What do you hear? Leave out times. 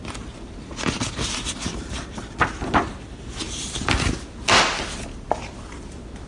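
Sheets of printed paper rustling and crinkling as they are handled, fanned out and laid down, in short spells with quiet gaps between.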